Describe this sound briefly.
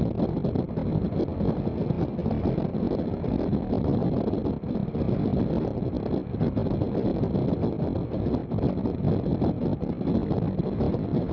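Steady running noise of a steam-hauled passenger train moving at speed, heard from an open carriage window, with wind buffeting the microphone.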